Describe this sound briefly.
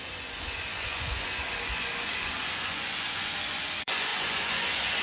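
Electric angle grinder stripping rust and paint from the steel inside of an armoured recovery vehicle's hull: a steady grinding hiss over a motor whine.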